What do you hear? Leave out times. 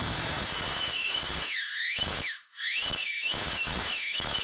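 High-voltage arc drawn from a Fujitsu CRT monitor's flyback transformer: a loud, constant tearing rip, like a zip but far louder.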